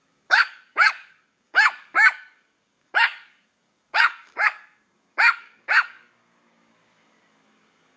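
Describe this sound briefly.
A two-month-old white puppy barking in high, sharp yaps, mostly in quick pairs.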